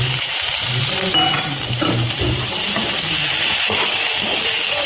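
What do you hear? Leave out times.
Green peas and diced potatoes sizzling in hot oil in a non-stick pan while a wooden spatula stirs them, with a few sharp clicks and scrapes of the spatula against the pan.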